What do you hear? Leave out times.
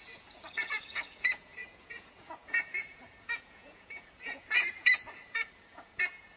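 Ibises calling, in two recordings. First comes a series of short, fairly faint calls repeated at an uneven pace.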